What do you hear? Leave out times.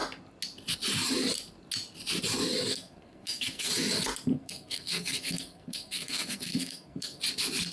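Vegetable peeler drawn down a cucumber again and again, shaving it into long, thin ribbons.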